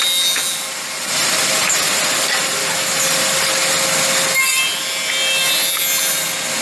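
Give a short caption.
A double-end CNC tenoning machine at work: spindle motors running with a steady hum while the cutter heads and spinning bristle brush wheels machine and brush wooden parts.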